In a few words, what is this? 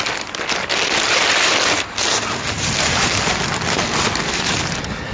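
plastic bottle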